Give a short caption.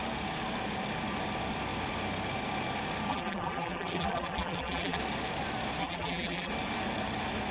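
Air ambulance helicopter, an MD 902 Explorer, running on the ground with its main rotor turning: a steady turbine whine over rotor noise.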